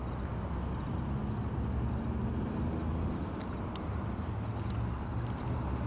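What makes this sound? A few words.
boat motor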